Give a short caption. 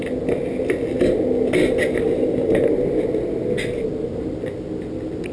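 Skateboard parts being handled during assembly: scattered knocks and sharp clicks from the deck, trucks and hardware.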